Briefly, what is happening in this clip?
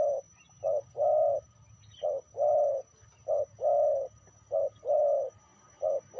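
Spotted dove cooing.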